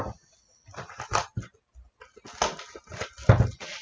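Irregular light clicks and knocks from objects being handled on a tabletop, about a dozen in four seconds, the loudest group about three and a half seconds in.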